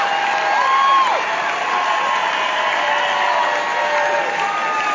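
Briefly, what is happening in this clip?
Concert audience applauding and cheering.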